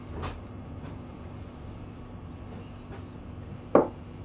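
Brass hex-bar tool handle set down on a wooden workbench: one sharp knock about four seconds in, followed by a lighter tap. A small click near the start from handling the parts.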